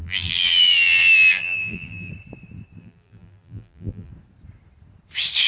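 Hawk-like scream: a hoarse cry falling in pitch, about a second long with a fading tail, heard twice about five seconds apart.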